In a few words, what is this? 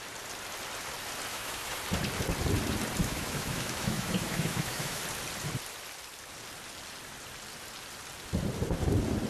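thunderstorm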